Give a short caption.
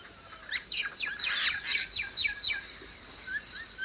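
Birds chirping and calling in a dense chorus with high steady tones.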